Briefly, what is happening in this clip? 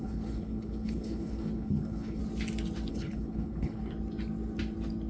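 Steady low electrical hum.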